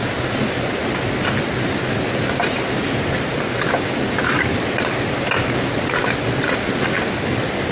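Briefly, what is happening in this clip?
Steady high-pitched insect drone.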